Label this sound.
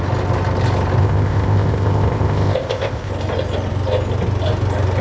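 engine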